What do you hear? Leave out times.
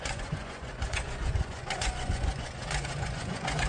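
1940 John Deere B's two-cylinder engine running as the tractor drives in reverse and makes braking turns, its exhaust giving a steady train of sharp, even beats.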